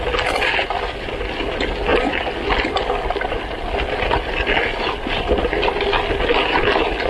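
Gravel bike tyres crunching and crackling over loose gravel and rocks on a climb, with frequent irregular sharp clicks and rattles from the bike.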